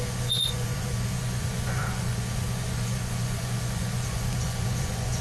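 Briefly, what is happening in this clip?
Steady low hum of background noise on the microphone.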